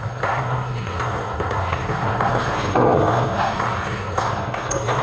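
Table tennis ball clicking back and forth between the rubber paddles and the table during a rally, with a louder knock about three seconds in.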